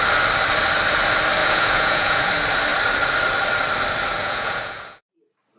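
Steady rush of wind and road noise on a motorcycle rider's camera as the bike rides along, cutting off suddenly about four and a half seconds in.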